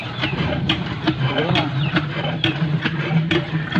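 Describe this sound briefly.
Metal lever hand pump on a water well being worked steadily.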